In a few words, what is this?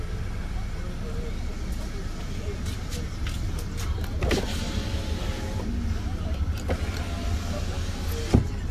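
power window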